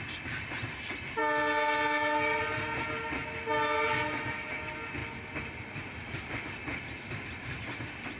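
Passenger coaches rolling past, the wheels clattering steadily over the rail joints. A multi-tone train horn sounds twice, about a second in and again about three and a half seconds in, the first blast the longer and louder.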